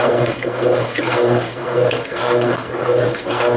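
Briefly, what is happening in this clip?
Electrolux Silent Control LAC12 top-load washer agitating a load of bedding and towels in its first rinse: water and wet laundry slosh in a steady, repeating back-and-forth rhythm.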